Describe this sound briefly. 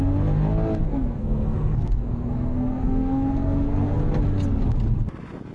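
Porsche Boxster S 986's 3.2-litre flat-six accelerating flat out from a standstill, heard from inside the cabin.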